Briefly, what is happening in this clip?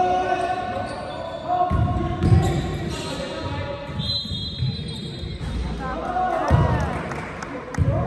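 A basketball bouncing on a sports-hall floor during play, with players' shouts and calls echoing in the large hall.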